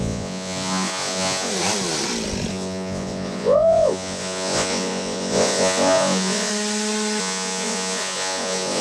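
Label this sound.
chainsaw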